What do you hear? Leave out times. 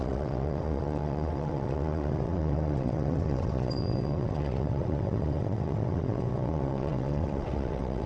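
Mercedes-Benz O405 N2 city bus's rear-mounted engine idling steadily while the bus stands still.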